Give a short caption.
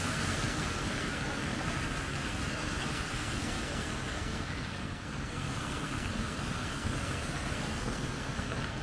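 City street in the rain: a steady hiss of traffic on wet pavement.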